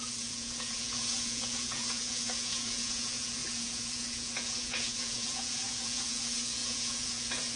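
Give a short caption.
Chopped shallots and minced garlic sizzling in oil in an enamelled Dutch oven, stirred with a wooden spoon. A few faint knocks are spread through the steady sizzle.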